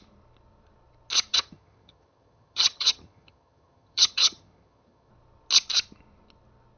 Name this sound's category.
Sound effects > Other mechanisms, engines, machines